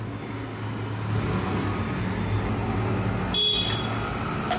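Steady low rumble of road traffic outside, with one short high toot of a vehicle horn a little over halfway through.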